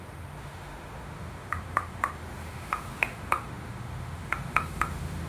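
Three sets of three quick tongue clicks, about a quarter second apart, over a steady low hum.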